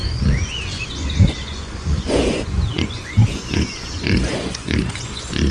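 Short, low animal grunts repeated about one to two times a second, with birds chirping and whistling above them.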